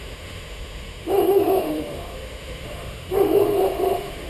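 A dog barking twice, about two seconds apart, each bark somewhat drawn out.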